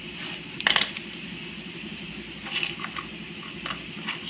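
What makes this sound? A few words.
battery wiring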